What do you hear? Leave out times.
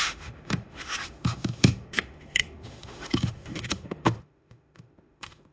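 Plastic LEGO bricks being handled and pressed together by hand.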